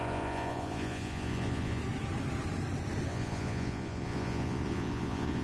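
Diesel locomotive air horn chord trailing off about half a second in, then the steady low rumble and rail noise of loaded coal cars rolling past.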